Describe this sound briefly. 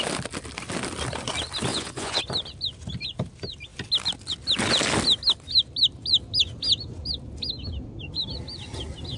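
Newly hatched Ameraucana chicks peeping.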